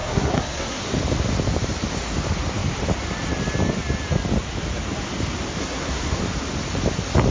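Athirappilly Falls, a wide waterfall, making a steady heavy rush of falling water with a deep low rumble. Wind buffets the microphone in irregular gusts, hardest about seven and a half seconds in.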